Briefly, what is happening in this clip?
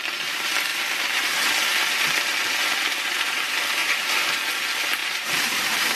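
Garlic and butter sizzling in hot oil in a frying pan: a steady hiss.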